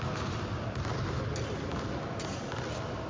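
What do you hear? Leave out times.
Smallsword fencing footwork: feet thudding on a hard floor, with about seven sharp clicks at irregular intervals.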